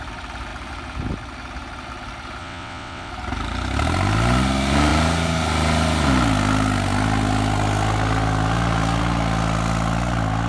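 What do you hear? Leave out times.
Modified New Holland 3630 diesel tractor engine.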